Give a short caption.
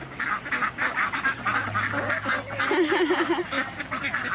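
A flock of domestic ducks quacking, many short calls overlapping in a rapid, continuous chorus.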